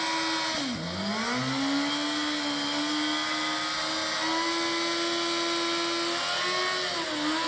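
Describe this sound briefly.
Honda CBR929RR Fireblade's inline-four engine held at high revs in a burnout, the rear tyre spinning on the asphalt.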